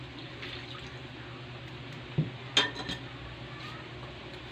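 Broth being poured from a pot into a metal wok, then a metal spatula clinking against the wok three times, about two and a half to three seconds in, as the contents are stirred.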